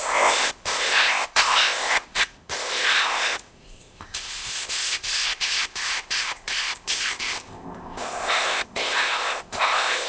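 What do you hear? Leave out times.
Airbrush spraying primer in many short hissing bursts, each stopping abruptly between passes.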